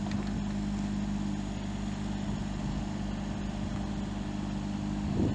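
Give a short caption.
2013 Volvo ECR38 compact excavator's turbo diesel engine running steadily.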